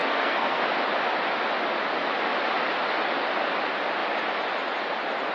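Ocean surf washing in a steady, even hiss, with no single wave breaking out of it.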